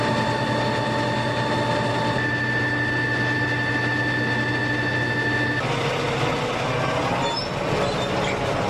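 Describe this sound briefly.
Fendt Vario 930 tractor's six-cylinder diesel engine running with the slurry tanker rig, a steady engine note overlaid by steady high whines.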